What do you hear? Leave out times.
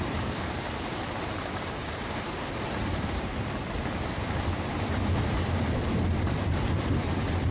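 Steady rain pattering down.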